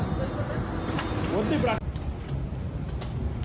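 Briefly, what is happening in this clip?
On-scene sound of a building on fire: a steady noisy rumble with voices shouting over it.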